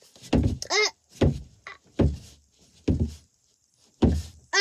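A battery push-button LED tap light clicked on and off, five sharp clicks a little under a second apart, with short vocal sounds from a child between them.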